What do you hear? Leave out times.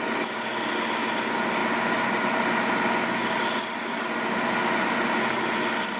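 Wood lathe running while a hand-held gouge cuts into a spinning wooden blank: a continuous scraping hiss over a steady motor hum, its character changing a few times.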